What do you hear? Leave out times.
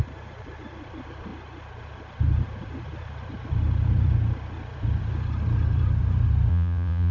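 Motorcycle riding at road speed, heavy wind buffeting on the microphone over the engine.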